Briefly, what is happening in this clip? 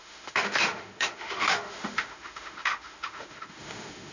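Zipping open and unpacking a padded bag that holds a metal tent stove and flue pipes: zip rasps, fabric rustling and a few sharp clicks of the parts.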